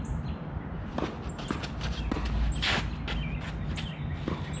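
Footsteps on a tennis court with a single sharp knock of a tennis ball about two seconds in, and birds chirping.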